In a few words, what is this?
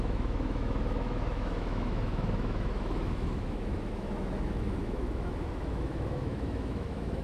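helicopter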